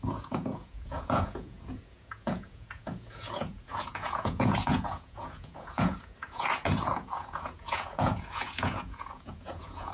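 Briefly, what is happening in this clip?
A silicone spatula pressing and spreading clear slime in a plastic tub, making irregular wet squelches and sticky clicking pops.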